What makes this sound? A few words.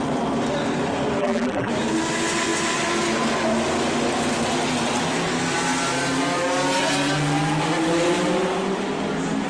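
race car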